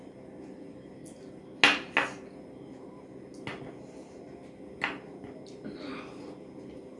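Glass bowl and plate clinking: two sharp knocks about one and a half seconds in, the loudest, then a few lighter taps and a soft squish as rice and curry are mixed by hand on the plate.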